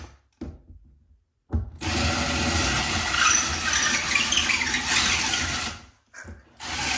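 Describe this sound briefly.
Cordless drill boring into drywall in four runs, widening the holes for plastic wall anchors.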